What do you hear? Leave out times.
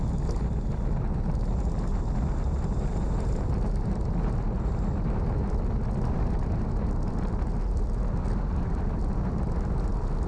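Wind rushing over the microphone of a bicycle-mounted camera on a fast downhill run: a loud, steady low rumble.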